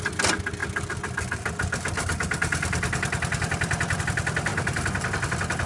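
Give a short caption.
Diesel engine of a four-wheel-drive site dumper running steadily under way as the machine drives forward.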